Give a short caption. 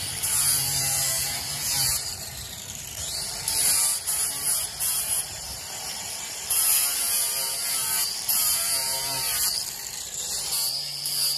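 Small electric angle grinder with a sanding disc grinding down the edge of a one-piece double-sink vanity top, its whine wavering up and down as it is pressed into the material.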